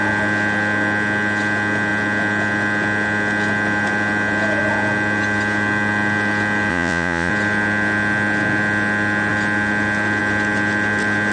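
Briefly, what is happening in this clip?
Steady electrical mains hum: a low buzz with many overtones.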